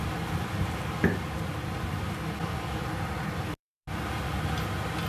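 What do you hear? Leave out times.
Stone pestle grinding and mashing chili sambal in a stone mortar.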